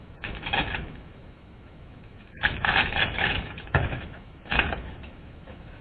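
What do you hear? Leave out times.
Toy blind-box packaging being opened and handled by hand: several short bouts of crinkling and crackling.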